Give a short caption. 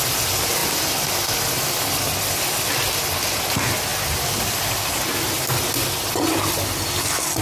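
Chicken pieces with tomato and onion sizzling steadily in oil in a metal kadai.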